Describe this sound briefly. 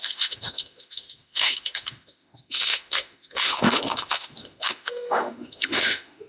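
Foil wrapper of a trading-card pack being torn open and crinkled by hand: a run of sharp crackling rustles with short pauses between them.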